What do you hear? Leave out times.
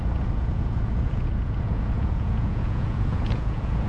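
2022 Honda Grom's single-cylinder engine running at a steady pace while riding, with wind rushing over the microphone.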